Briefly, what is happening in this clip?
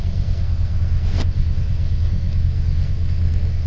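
A city transit bus's engine idling while the bus stands at the stop: a steady low rumble. A few light clicks sound over it.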